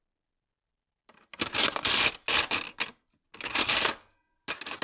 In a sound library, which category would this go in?
Sound effects > Objects / House appliances